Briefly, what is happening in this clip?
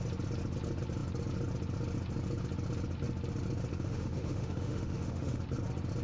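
Engine of a John Deere superstock pulling tractor idling steadily.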